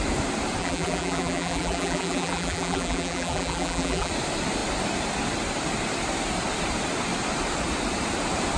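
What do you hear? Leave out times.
Sea surf breaking and washing up a shallow sandy beach at the water's edge.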